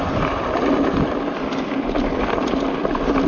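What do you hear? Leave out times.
Mountain bike rolling fast downhill on a loose dirt and gravel trail: tyres rolling over the dirt, the bike rattling and knocking over bumps, with a steady hum underneath and wind on the microphone.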